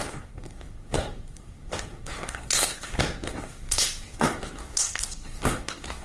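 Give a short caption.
Hands squeezing and pressing clear slime, which gives a run of irregular crackles and pops.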